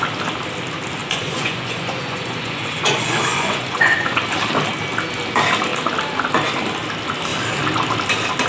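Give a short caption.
Thick mustard gravy with hilsa simmering and sizzling in a metal kadai, reduced until the oil has separated. A metal spatula stirs it, with occasional sharp knocks and scrapes against the pan.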